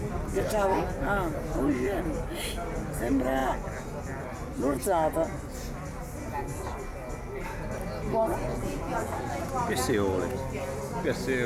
Porto, Largo de Mompilher
last night in porto, joking and singing with the Portuguese language
28 July 2010, 23:19